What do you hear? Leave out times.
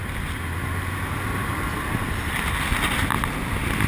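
Steady road and wind noise of a car driving, heard from a camera mounted on the car's outside.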